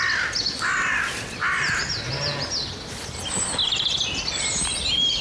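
A crow-family bird cawing harshly, about five caws roughly half a second apart, fading out about halfway through. Small songbirds then sing quick, high repeated notes.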